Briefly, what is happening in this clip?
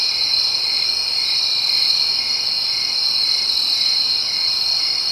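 Crickets trilling steadily in a continuous high chorus, with a fainter pulsing note beneath it.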